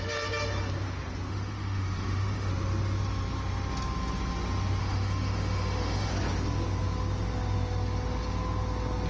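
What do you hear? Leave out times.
Heavy diesel machinery of a Shantui DH bulldozer and a dump truck running steadily at work.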